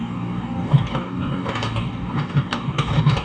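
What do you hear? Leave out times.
Komatsu PC75UU mini excavator's diesel engine running under working load, its note rising and falling as the arm and bucket move. Repeated knocks and clanks come through the whole stretch as the bucket works the soil.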